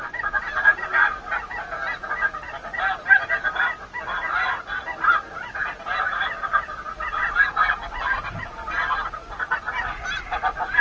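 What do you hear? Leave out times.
Snow geese calling: a continuous chorus of many overlapping honks.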